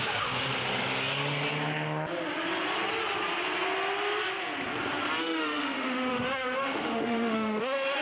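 A competition car's engine revving up and down as the car weaves through an autoslalom cone course, its pitch swinging quickly near the end, with tyres squealing.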